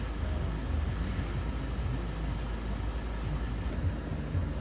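Steady low rumble of an idling car, heard from inside the cabin.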